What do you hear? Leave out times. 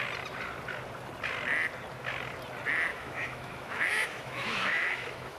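Ducks calling.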